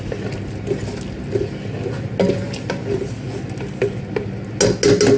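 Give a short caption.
Spatula stirring a wet sauté of chorizo and vegetables in an electric multi-cooker pot, scraping and knocking against the pot.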